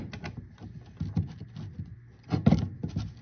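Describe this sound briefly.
Hand pop-rivet gun riveting shut the metal case of an Apple II Plus power supply: a series of sharp, irregular clicks and snaps as the handles are squeezed and the rivets are set, with small metallic rattles.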